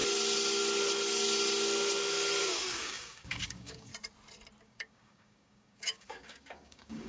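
A workshop power tool runs with a steady hum and a high grinding hiss, then winds down and stops about two and a half seconds in. A few sharp clicks and knocks follow, and near the end a motor spins up to a steady lower hum.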